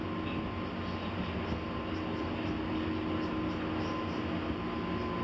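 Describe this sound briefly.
JR 201 series armature-chopper electric train running, heard from inside the car: a steady rumble of wheels on rail with steady whining tones from the traction equipment, the 'jet sound' this class is known for.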